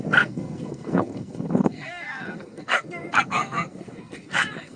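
Small dogs barking and yipping in rough play, a string of short sharp barks with a wavering whine about two seconds in.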